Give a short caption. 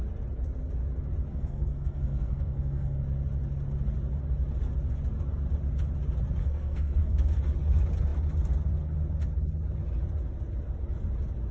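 Cabin noise inside a moving Scania double-decker coach on the highway: a steady low rumble from the engine and road, with a droning engine hum that shifts in pitch now and then.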